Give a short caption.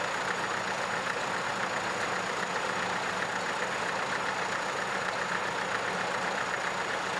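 Diesel engines of a Caterpillar backhoe loader and a concrete mixer truck idling together, a steady, even running with no change in speed.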